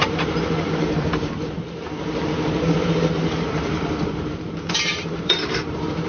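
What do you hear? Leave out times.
A steady engine hum with scattered metallic clinks and knocks.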